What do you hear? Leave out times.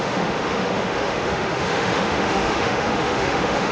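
Oxy-fuel torch flame running with a steady loud hiss while heating seized exhaust manifold studs to free them.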